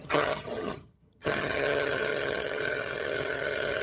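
Milwaukee M18 cordless drill motor running steadily with a constant whine, driving a screw up into an overhead wooden beam; it starts abruptly about one and a half seconds in, after a short voice sound and a brief pause.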